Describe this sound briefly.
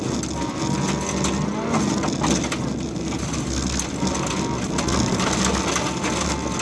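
VW Polo 1.4 16V rally car's four-cylinder engine running hard, heard from inside the stripped cabin at speed on a gravel stage, with loose gravel rattling and ticking against the underbody.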